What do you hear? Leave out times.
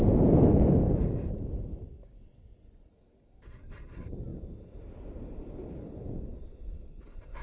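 Wind buffeting an action camera's microphone as the jumper swings on the rope.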